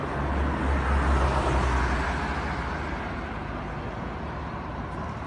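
A road vehicle driving past, its noise swelling to a peak about a second in and then fading, over a steady low rumble.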